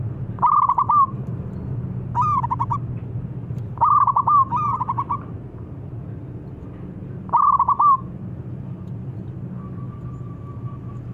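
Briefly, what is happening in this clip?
Zebra dove (perkutut) cooing.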